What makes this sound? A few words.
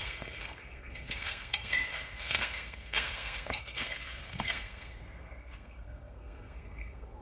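metal clinking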